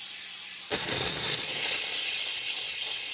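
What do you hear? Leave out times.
Kärcher SC3 steam cleaner jetting steam from its hand nozzle.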